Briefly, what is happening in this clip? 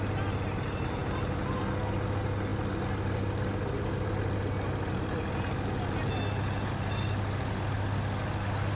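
Old heavy-equipment engine idling steadily, a low even drone that does not change speed.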